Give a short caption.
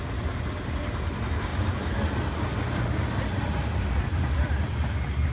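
Norfolk Southern mixed freight train rolling past close by: the steady rumble and rattle of freight cars on the rails.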